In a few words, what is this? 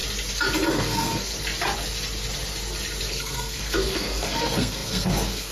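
cooking utensils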